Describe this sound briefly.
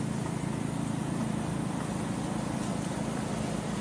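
A steady, low engine hum.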